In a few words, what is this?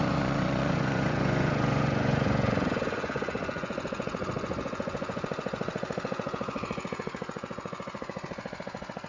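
water pump engine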